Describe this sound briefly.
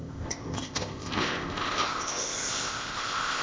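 A few light clicks.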